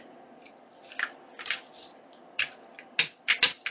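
Clear acrylic stamp block and clear stamps being handled and pressed onto an ink pad and paper: several light, sharp plastic clicks and taps at irregular intervals, coming closer together near the end.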